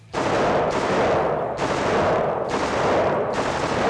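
M4 rifle (5.56 mm) firing short bursts, about five strings roughly a second apart. Each is sharp at the start and rings on in the echo of an indoor range.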